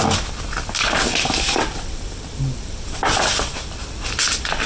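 Paper pages of a booklet being turned and handled, in a few short rustles.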